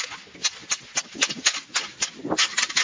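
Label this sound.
ice chisel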